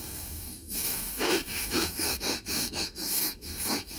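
A baby huffing and snorting sharply through the nose, in a quick run of short breaths about three or four a second.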